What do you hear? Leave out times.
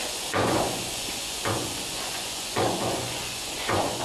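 Irregular knocks and clanks of metal on metal from work on the body panels of a 1934 Ford Cabriolet, over a steady hum.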